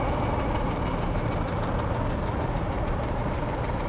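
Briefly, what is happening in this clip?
An engine idling steadily.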